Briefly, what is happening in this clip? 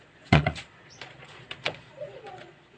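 Handling clicks and two low thumps.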